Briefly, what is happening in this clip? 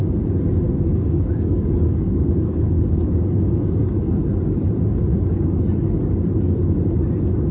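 Airbus A320 cabin noise in the climb just after takeoff: the jet engines and airflow make a loud, steady low rumble, heard from inside the cabin.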